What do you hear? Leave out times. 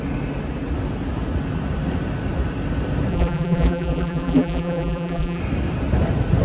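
Passenger trains moving through the station past the platform: a steady rumble of wheels on the track, with faint ticks over it.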